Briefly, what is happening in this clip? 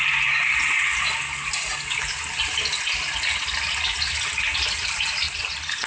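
Cooking oil heating in a wok, crackling with many scattered sharp pops.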